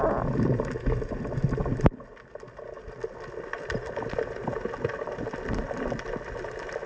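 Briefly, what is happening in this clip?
Muffled underwater noise picked up through an action camera's housing during a freedive, with several heavier rushes of water moving against the camera.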